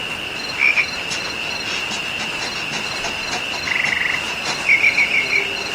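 Crickets chirping quietly: a steady high trill with short pulsed chirps breaking in now and then, a quick run of them a little after the middle.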